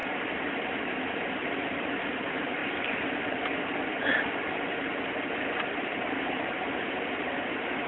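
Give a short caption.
Steady machine hum at an even level.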